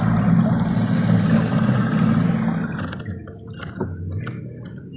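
Costway 55 lb 12-volt electric trolling motor running in reverse: a low steady hum with its propeller churning the water. The hum fades about three seconds in, and a single click comes about a second later.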